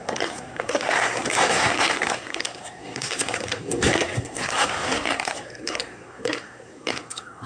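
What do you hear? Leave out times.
A plastic rice bag crinkling and a spoon scooping and scraping through dry, uncooked basmati rice, in irregular rustles and clicks. Mixed in is the crunch of raw rice grains being chewed.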